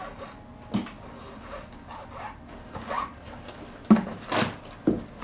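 A cat pawing and digging inside a cardboard box of crumpled brown wrapping paper: paper rustling and scraping against cardboard, with several sharper, louder scratches and bumps in the last couple of seconds.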